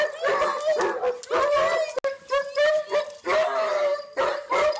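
Dogs howling and whining in excited greeting: pitched, overlapping calls a few times a second with hardly a pause.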